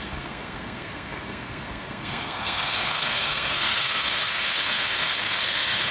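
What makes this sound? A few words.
frying food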